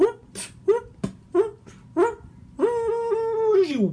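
Vocal beatboxing with moaning: five short upward-swooping moans in a steady rhythm, with sharp mouth-percussion clicks between them, then one long held moan that falls in pitch near the end.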